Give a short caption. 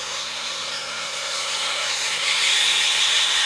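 Electric outboard drive of a radio-controlled racing hydroplane whining at speed across the water.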